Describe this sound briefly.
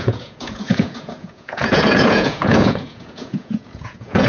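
Milwaukee Packout hard plastic tool cases being latched, lifted and set down.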